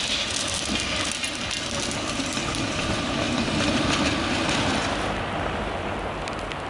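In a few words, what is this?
tram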